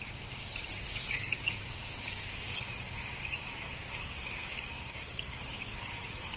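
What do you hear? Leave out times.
Steady high-pitched chorus of insects.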